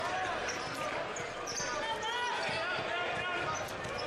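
Basketball being dribbled on a hardwood court with sneakers squeaking, over a steady murmur of crowd voices in an arena.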